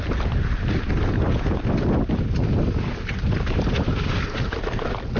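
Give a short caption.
Wind buffeting the microphone over tyre rumble and the rattle and knocks of a mountain bike riding fast down a rocky dirt trail.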